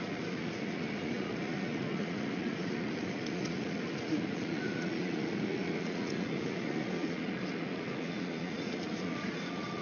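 Car wash equipment running with a steady roar that does not change.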